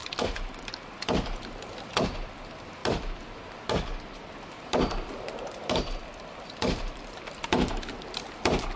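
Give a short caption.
Axe chopping into dead, weathered wood.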